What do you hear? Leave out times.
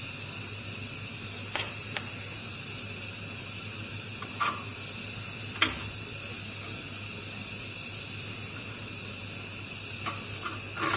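A steady hiss with a low hum beneath it, broken by a handful of light clicks and knocks.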